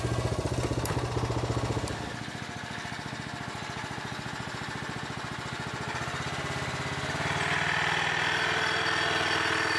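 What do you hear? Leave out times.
Small engine of a machine pulling a no-till seed planter, running steadily.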